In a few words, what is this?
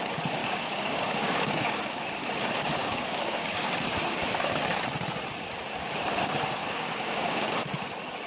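steam locomotive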